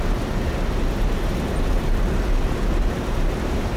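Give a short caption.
Steady outdoor rumble and hiss, heaviest in the low end.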